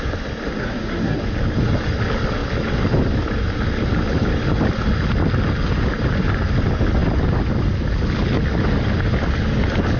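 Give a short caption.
Wind rushing over the microphone of a camera on a moving mountain bike, with the bike's tyres rumbling and its frame rattling over a dirt single-track trail, steady throughout.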